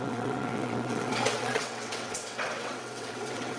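Commercial vegetable cutting machine running with a steady motor hum while cucumbers are fed down its chute and sliced by the spinning 2 mm slicing disc. Several sharp knocks and clatters come from the produce and plunger striking the feed chute.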